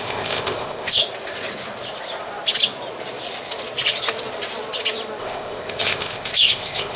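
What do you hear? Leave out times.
Small birds chirping in short, scattered calls, mixed with frequent brief rustling clicks. A faint steady hum runs underneath.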